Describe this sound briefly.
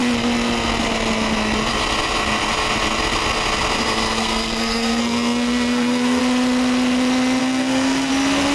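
2006 Yamaha FZ1N's 998 cc inline-four engine accelerating hard from a standstill.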